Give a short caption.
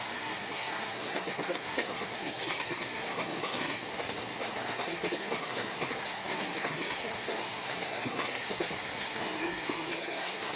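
Passenger train running, heard from inside a moving carriage: a steady rumble of rolling noise with scattered wheel clicks.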